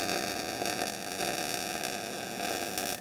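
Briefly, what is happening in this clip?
Wire-feed welder arc crackling steadily as a bead is laid around the inside of a worn truck wheel hub bearing race, the weld being a trick to shrink the race so it can be removed.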